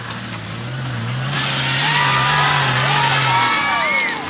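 Off-road Jeep's engine running at steady revs. About one and a half seconds in, a rush of noise and people shouting join it, and the engine note starts to rise again near the end.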